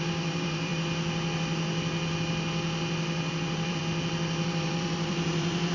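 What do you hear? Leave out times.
Rear-loader garbage truck running while stopped, giving a steady hum.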